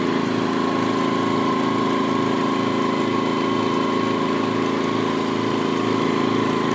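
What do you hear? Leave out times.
Kubota TF 65 walking tractor's single-cylinder diesel engine running steadily at an even speed, with no revving.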